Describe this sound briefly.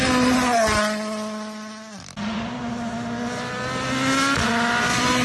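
Ford Puma Rally1 rally car's turbocharged four-cylinder engine at high revs on a gravel stage, swelling and fading as it comes and goes.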